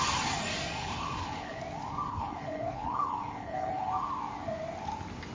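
Distant emergency-vehicle siren, which the recordist takes for a police car, wailing up and down about once a second and dying away about five seconds in. A brief rush of hiss is heard at the start.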